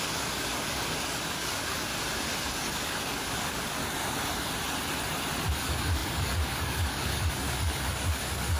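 Fountain jet splashing steadily into the water, a continuous rushing noise. From about halfway, low thumps come about twice a second.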